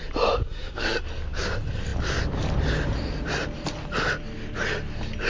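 A man breathing hard and fast while walking, short rhythmic breaths about every two-thirds of a second over a low rumble of handling noise, with a dull thump near the end.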